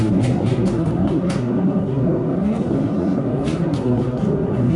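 Close-up chewing of a mouthful of rice with beef, salmon roe and sea urchin: wet mouth clicks and smacks, a cluster in the first second and a half and another pair near four seconds.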